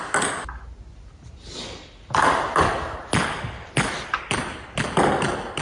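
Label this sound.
table tennis ball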